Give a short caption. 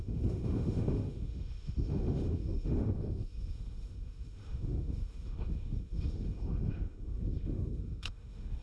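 Footsteps through tall dry grass and snow as a person paces off a distance, the grass swishing against the legs, under heavy wind rumble on the microphone.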